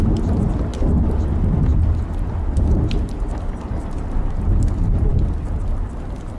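Thunderstorm sound: steady rain with deep rolling thunder that swells and eases several times, and scattered sharp drop ticks over it.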